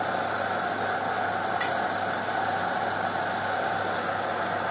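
Metal ladle stirring chicken adobo in a steel wok, with one sharp clink of the ladle against the pan about two seconds in, over a steady hum and hiss.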